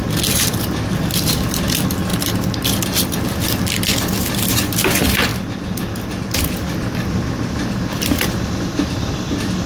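Scattered clicks and crinkles of a dark chocolate bar and its wrapper being handled, loudest in a short cluster about five seconds in, then fewer and quieter.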